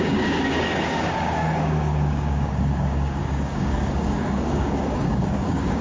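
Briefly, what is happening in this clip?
EP20 dual-current electric locomotive and its Strizh Talgo passenger cars passing at speed.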